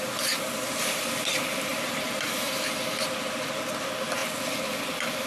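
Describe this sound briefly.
A spatula scraping and tapping irregularly against a metal frying pan as ground meat and vegetables are stirred, over the faint sizzle of the meat frying. A steady low hum runs underneath.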